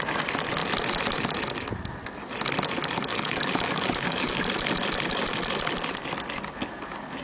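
Antique James G. Weir hand-cranked sewing machine (c. 1868) stitching through fabric: an even, rapid clatter of ticks, several a second. It breaks off briefly about two seconds in, then grows fainter and sparser near the end.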